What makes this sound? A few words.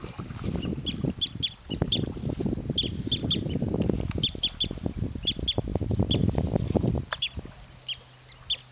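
bird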